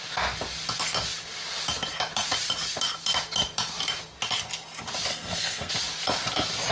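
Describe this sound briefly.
Metal spoon stirring a thin, runny paste of cornflour, sugar and water in a ceramic bowl, with irregular clinks and scrapes of the spoon against the bowl.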